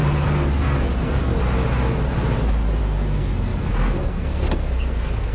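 Zetor 7245 forestry tractor's diesel engine running loudly: a steady drone that turns to a rougher, noisier rumble about half a second in.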